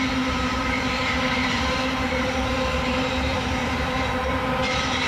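Freight train's lead diesel-electric locomotives approaching at a distance: a steady engine drone holding one pitch, growing a little louder about four and a half seconds in.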